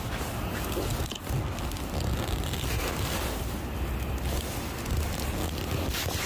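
Wind noise on the phone's microphone, a steady low rumble, with a few brief knocks.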